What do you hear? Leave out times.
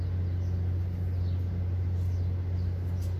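A large engine idling steadily, a deep even drone with no change in speed.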